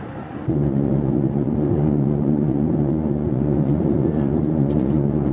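Steady aircraft noise at an airport. About half a second in it jumps to a much louder, steady low rumble.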